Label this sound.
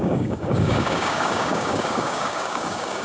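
skiing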